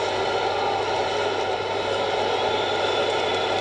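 Steady background noise, a hiss-like haze with a low hum underneath, unchanging throughout and with no speech.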